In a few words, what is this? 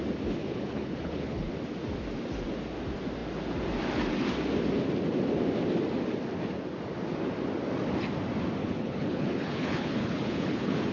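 ocean waves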